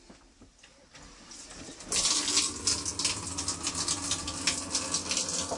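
Water rushing and splashing in a yacht's head, over the steady hum of an electric pump, starting about two seconds in.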